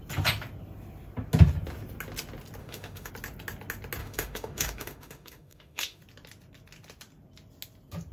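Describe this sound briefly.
A metal spoon clinking, tapping and scraping against a glass mixing bowl of egg batter and a plastic bowl of oats and flour, with many light clicks and a few sharp, louder clinks.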